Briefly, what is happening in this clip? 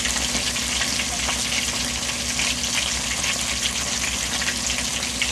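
Chicken wings coated in potato starch deep-frying in oil at 180 °C: a steady sizzle of bubbling oil with fine crackles, over a steady low hum.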